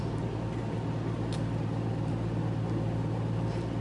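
A steady low hum over an even background hiss, with a faint click about one and a half seconds in.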